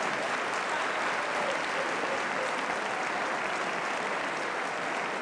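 Theatre audience applauding steadily, with laughter mixed in.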